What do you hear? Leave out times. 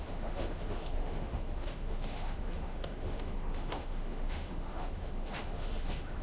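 Busy restaurant dining room: frequent light clinks of metal cutlery on ceramic plates over steady background chatter and a low hum.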